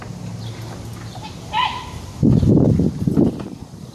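A child sliding down a red plastic tube slide: a loud, rumbling rush of body on plastic lasting about a second, starting about two and a half seconds in. It is preceded by a short high-pitched call.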